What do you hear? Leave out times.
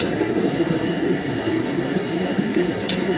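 A steady hum.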